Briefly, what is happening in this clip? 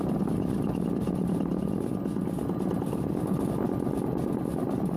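Mini lathe running at slow speed, its milling attachment taking a full-depth cut in a single pass. It makes a steady, dense mechanical drone with a faint steady whine above it.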